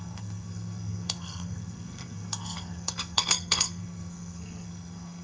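A metal spoon scraping and clinking against a ceramic plate as fried chicken pieces are pushed off it into a pan of gravy: a few single clicks, then a quick cluster of louder clinks about three and a half seconds in. A low steady hum runs underneath.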